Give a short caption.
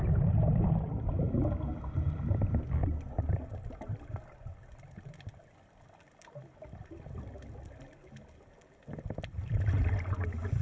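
Scuba regulator exhaust bubbles heard underwater.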